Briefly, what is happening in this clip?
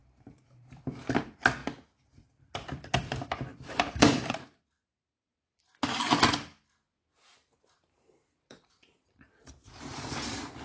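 Stihl MS361 chainsaw's plastic top cover and engine parts being taken off and handled: irregular clicks, knocks and thunks in short clusters.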